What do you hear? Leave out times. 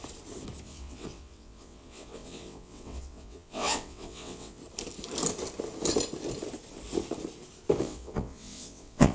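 A bag being packed: a zipper pulled.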